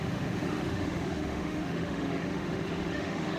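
Steady low rumble of a vehicle engine idling, with faint voices in the background.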